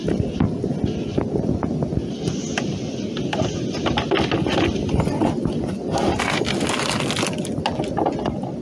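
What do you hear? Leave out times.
Hard plastic car trim parts being handled, with small fasteners pressed and fitted into the panel: scattered sharp clicks, taps and light rattles of plastic.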